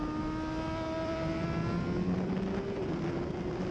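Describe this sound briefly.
Suzuki GSX-R1000's inline-four engine running at highway speed under the rider, with wind rushing over the microphone.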